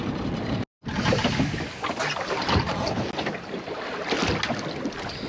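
Wind on the microphone and water against the hull of a small boat, with scattered knocks. The sound cuts out briefly about half a second in.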